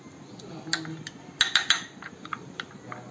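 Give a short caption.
Metal spoon clinking against a small glass bowl while stirring a cornstarch slurry: a few sharp taps at uneven intervals.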